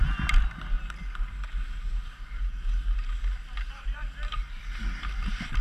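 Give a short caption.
Hockey skates scraping and gliding on outdoor ice, with wind rumbling on the microphone and several sharp clacks of sticks and puck.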